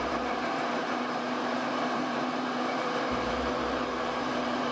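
Countertop blender motor running steadily, puréeing red berries with water.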